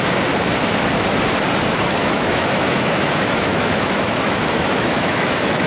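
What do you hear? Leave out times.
Breaking ocean surf: a steady, loud rush of waves crashing and washing in.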